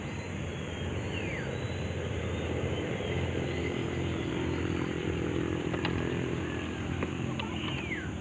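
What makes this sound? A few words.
engine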